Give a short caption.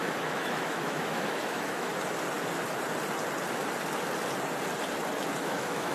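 Heavy tropical downpour, a loud steady hiss of rain pouring onto the road and pavement.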